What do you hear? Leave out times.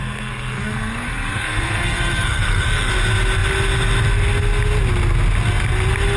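Snowmobile engine, heard from the rider's seat, running at a steady cruising speed.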